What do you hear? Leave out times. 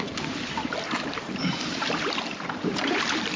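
Sea water slapping and sloshing against the hull of a small aluminium boat.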